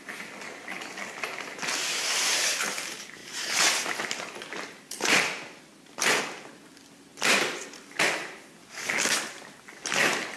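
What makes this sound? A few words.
cardboard crushing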